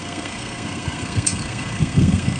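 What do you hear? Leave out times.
Mercedes-Benz Citaro's OM 906 hLA six-cylinder turbodiesel idling at a stop, an uneven low rumble.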